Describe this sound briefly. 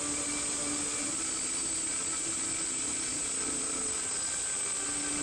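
Loud, steady, harsh hissing noise, with faint tones shifting underneath it.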